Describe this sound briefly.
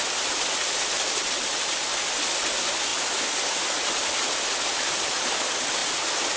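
Small woodland waterfall pouring over a rock face into a pool: a steady, even, hissing rush of falling water.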